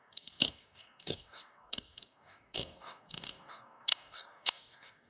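Long-bladed scissors cutting through a strip of fusible buckram folded double, following curved scallop lines: a string of sharp snips, one roughly every half second.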